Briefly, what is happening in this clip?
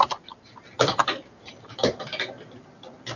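Computer keyboard typing: short clusters of key clicks with brief pauses between.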